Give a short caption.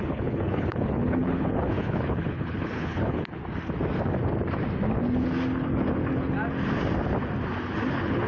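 A motorboat's engine running under way, with wind on the microphone and water rushing past the hull.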